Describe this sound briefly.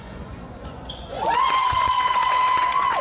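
Gym sound from a basketball game: voices shouting and a ball bouncing on the hardwood floor.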